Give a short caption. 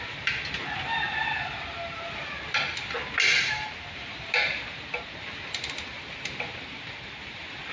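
Caulking gun clicking at irregular intervals as its trigger is worked to run sealant along an aluminium window frame.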